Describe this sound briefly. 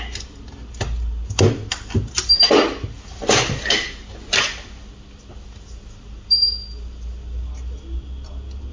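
Handling sounds at a workbench.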